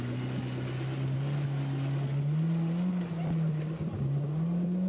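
Suzuki Samurai 4x4's engine working hard under load on a muddy climb. The engine note holds steady, rises about halfway through, dips briefly, then rises again.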